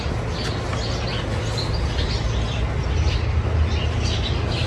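Chevrolet 327 small-block V8 with an L76 cam idling steadily, with birds chirping now and then.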